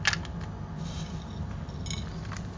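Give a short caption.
Scattered short rustles and crinkles of hands working over a foil-lined baking pan while coconut flakes are sprinkled onto the chicken, over a faint low hum.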